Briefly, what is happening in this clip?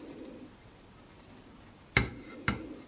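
A white plate clinking against a steel saucepan as grated cheese is pushed off it into the pot: a few sharp, light knocks.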